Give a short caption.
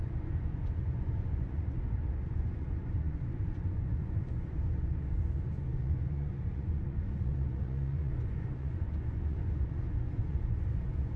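Steady low rumble of a car driving at highway speed, heard from inside the cabin, with the engine and tyres running on a wet road.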